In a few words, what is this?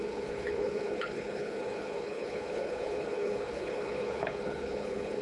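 popcorn popper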